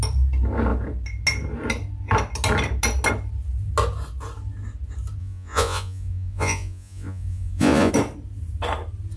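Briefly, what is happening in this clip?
Scattered clinks and knocks of kitchen dishes and utensils being handled, irregular and unhurried, over a low rumble.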